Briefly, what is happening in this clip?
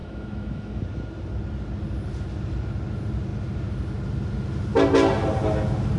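Union Pacific freight train's diesel locomotives approaching, their low rumble growing steadily louder as they near.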